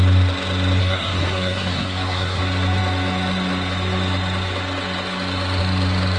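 Milling machine running steadily as its end mill cuts a lost-wax steel casting: a constant motor hum with a hiss of cutting over it.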